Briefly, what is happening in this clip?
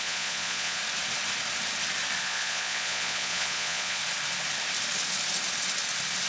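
Battery-powered toy Thomas the Tank Engine train from a Takara Tomy track set, its small electric motor running steadily as it travels around its plastic track.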